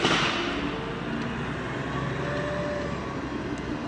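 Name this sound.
car fire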